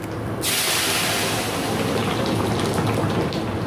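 Liquid curry poured onto a hot coconut-oil tempering of curry leaves and spices in a pan. It gives a sudden loud sizzle just over half a second in, which slowly dies down to a steady hiss.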